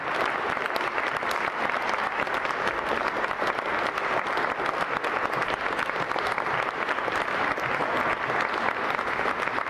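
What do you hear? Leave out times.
Concert audience applauding steadily, a dense even clapping without let-up: the ovation for performers taking their bows.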